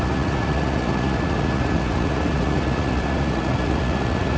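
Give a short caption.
Steady drone of a helicopter in flight, heard from inside the cabin, with a thin steady high-pitched whine running through it.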